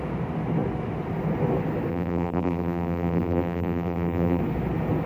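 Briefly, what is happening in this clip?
Running noise inside a Taiwan Railway EMU900 electric multiple unit travelling at speed: a steady rumble of wheels on rail with a steady low hum.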